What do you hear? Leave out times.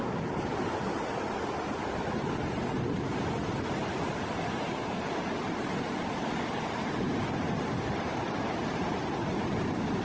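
Atlantic Ocean surf breaking and washing ashore: a steady rushing noise that swells and eases as the waves come in.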